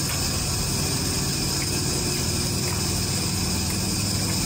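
Steady hum and hiss of a running dishwasher, with a faint high whine.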